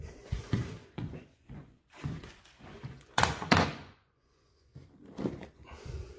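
Irregular handling knocks, bumps and rustling as an old thermostat and a boxed new thermostat are picked up and moved about on a wooden floor, with two sharp knocks close together about three seconds in.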